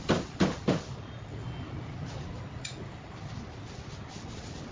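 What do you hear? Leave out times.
Cleaver chopping roast chicken on a chopping board.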